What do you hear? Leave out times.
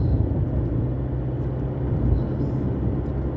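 Car cabin noise while driving.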